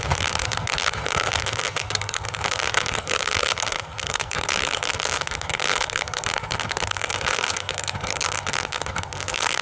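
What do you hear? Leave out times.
A 180-shot Roman candle firing shot after shot in quick succession. The launch pops run together with the crackling of each star's golden tail into a continuous, dense crackle.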